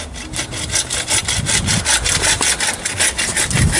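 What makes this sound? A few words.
saw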